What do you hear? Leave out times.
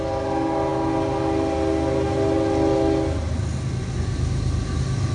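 Approaching diesel locomotive, its low engine rumble growing steadily louder as it nears. Its air horn sounds two long blasts, a short one and another long one, the standard warning pattern for a grade crossing.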